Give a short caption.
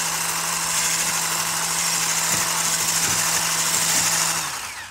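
Electric mixer whisking egg whites and sugar into meringue: a steady motor hum with the whisk hissing through the foam.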